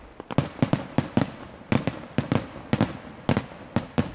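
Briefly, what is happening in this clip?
Fireworks display.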